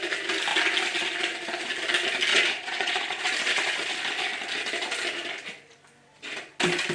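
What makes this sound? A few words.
plastic bottle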